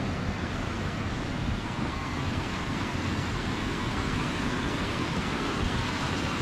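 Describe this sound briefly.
River water rushing over stones and a low weir: a steady, even rush that grows a little louder.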